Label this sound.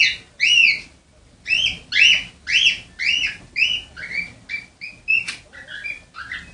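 cockatiel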